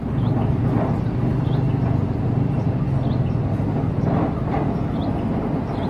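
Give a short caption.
Diesel-electric locomotive and passenger train crossing a long steel truss railway bridge. The engine hums steadily under irregular clacks and rattles of the wheels on the bridge track.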